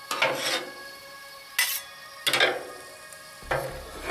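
Metal spatulas scraping and clacking on the steel top of a Blackstone griddle while stir-frying chopped vegetables, in separate strokes about a second apart, with one sharp clack about one and a half seconds in.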